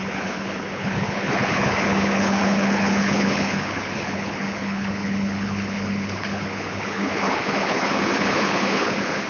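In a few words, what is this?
ocean waves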